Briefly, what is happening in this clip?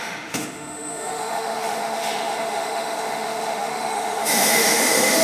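Cold saw's circular blade cutting a clamped metal tube under coolant.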